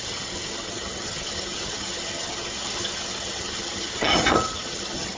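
Pot of sorrel-leaf soup with smoked fish simmering on the stove with a steady hiss after water has been added. About four seconds in, two quick knocks, then the hiss cuts off suddenly.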